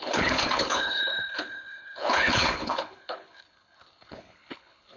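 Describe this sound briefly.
New 200 cc four-stroke single-cylinder go-kart engine being started for the first time.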